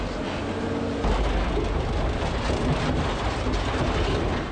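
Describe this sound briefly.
Scrap material handler working its grapple over a steel trailer.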